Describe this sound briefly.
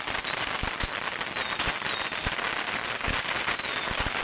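Hundreds of bottle rockets chain-fired from a single fuse: a dense, unbroken crackle of launches and pops.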